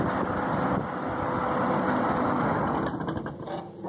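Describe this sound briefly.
Homemade belt-driven blower fan of a Gingery foundry furnace, its sheet-metal impeller driven by a quarter-horsepower electric motor, switched on and running with a steady rush of air and a faint steady hum. It grows gradually louder.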